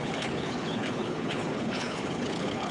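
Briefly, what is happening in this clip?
Backhoe loader's diesel engine running as the machine moves and works its front bucket.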